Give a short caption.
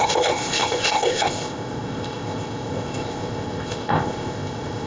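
Metal-handled sauce mop clinking and scraping against metal while glaze is mopped onto ribs on a smoker grate.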